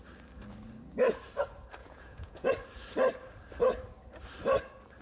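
Black-and-tan Jindo dog barking: about six sharp barks, beginning about a second in and spaced roughly half a second to a second apart.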